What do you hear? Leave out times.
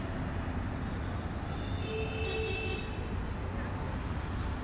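Busy street traffic.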